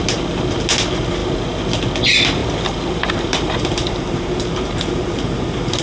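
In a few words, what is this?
clicks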